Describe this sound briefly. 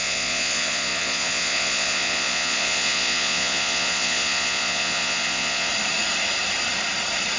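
Steady hiss of steam escaping from a stationary LMS Ivatt Class 2MT 2-6-2T steam tank locomotive, with no exhaust beats.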